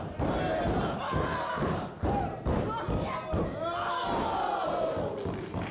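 Repeated thuds of wrestlers hitting the ring canvas, mixed with shouts and yells from the wrestlers and the ringside crowd. A long falling shout comes about four seconds in.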